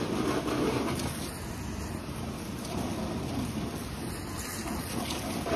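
Pressure-washer jet spraying water onto a car's bodywork, a steady hissing spray.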